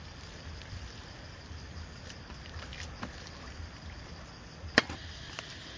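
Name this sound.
cleaver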